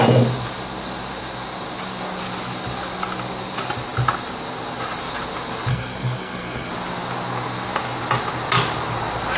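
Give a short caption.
Plastic back case of a Samsung Galaxy Tab 3 tablet being pried off with a plastic pry tool.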